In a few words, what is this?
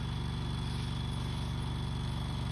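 engine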